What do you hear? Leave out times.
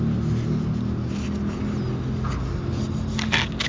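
Outdoor background noise.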